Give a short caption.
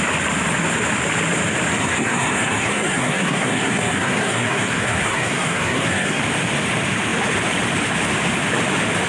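Steady rush of water flowing along a concrete channel.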